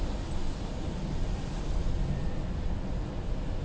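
Scania P250 truck's diesel engine running and its tyres on a wet road, heard inside the cab as a steady low rumble with a hiss over it.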